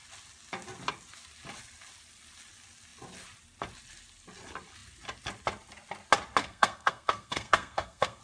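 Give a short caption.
A spatula stirring shredded chicken in a frying pan over a faint sizzle, with scattered knocks against the pan.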